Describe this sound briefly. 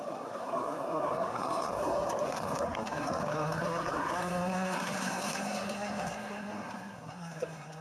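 Rally car engines at racing revs on a gravel stage, one car after another. Each engine note rises, drops sharply at gear changes and swells as the car comes closer.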